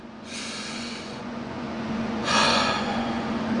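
A man's breathing: a quick breath in, then a louder breath out a second or so later, over a steady low hum.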